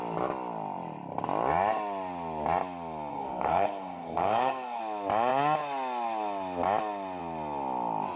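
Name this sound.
chainsaw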